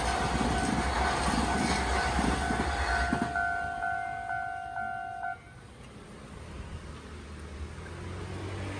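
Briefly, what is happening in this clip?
TRA EMU3000 electric multiple unit rumbling past over a level crossing, with the crossing's warning signal sounding a steady ringing tone.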